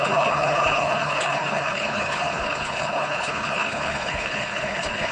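Heat gun blowing a steady rush of hot air onto a graphics card's GPU to reflow its solder; the noise starts suddenly just after the start and holds steady, with a few faint ticks.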